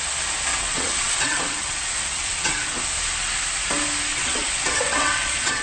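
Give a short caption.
Kikil (beef skin) and tofu stir-frying in hot oil in a metal wok, a steady sizzle, with a metal spatula now and then scraping and clinking against the pan.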